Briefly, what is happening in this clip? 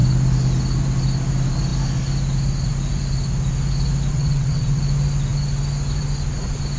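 Steady high-pitched chirring of insects.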